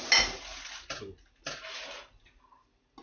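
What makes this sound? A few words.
faucet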